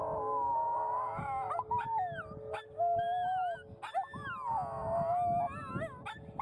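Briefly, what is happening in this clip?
Two miniature schnauzers howling in long, wavering calls, set off by a tornado warning siren that holds one steady tone underneath.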